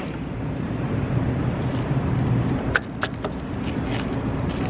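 Steady low rumble of street traffic, with a few light clicks and taps about three seconds in and again near the end.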